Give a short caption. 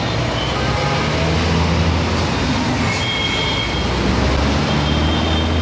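Busy city street traffic with buses and cars moving past and many short vehicle horn toots throughout.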